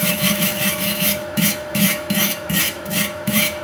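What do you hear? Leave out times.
Steel wire brush scrubbing a fresh gasless (flux-core) MIG weld on a thin hollow steel tube to clean off slag and spatter. It starts as fast continuous scrubbing.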